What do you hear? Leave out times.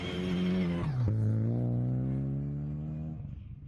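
Rally car engine revving hard at full throttle as the car passes close by.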